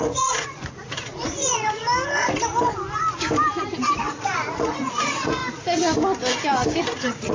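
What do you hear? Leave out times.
Children chattering and calling out in high voices, with repeated dull thuds from a wooden lever rice pounder's pestle striking rice in a stone mortar.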